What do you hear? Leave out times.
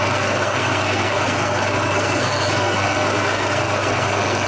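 Milling machine running steadily with a constant hum, its spindle driving a drill into aluminium stock.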